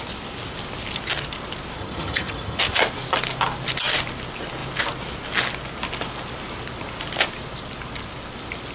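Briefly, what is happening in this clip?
Electrical tape being pulled and wrapped around igniter wires by gloved hands.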